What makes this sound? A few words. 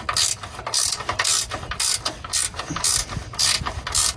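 ratchet wrench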